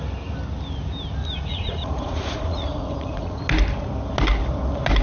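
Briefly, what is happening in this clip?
Small Fiskars hatchet splitting kindling against a log.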